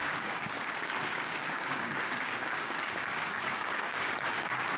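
Audience applauding: dense, even clapping that starts abruptly and swells slightly near the end.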